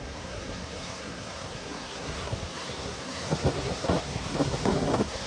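Wind buffeting the microphone over the rush of water churned up in a towing boat's wake; the gusts get stronger about halfway through.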